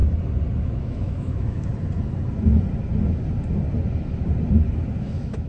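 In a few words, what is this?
car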